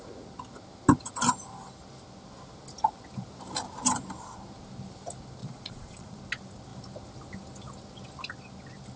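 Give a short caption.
Hot water dripping and splashing from the tap of a wood-fired water heater into a plastic bucket.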